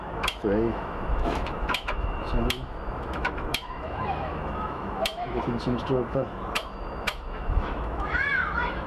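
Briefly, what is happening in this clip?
Steady rumbling outdoor background noise with scattered sharp clicks.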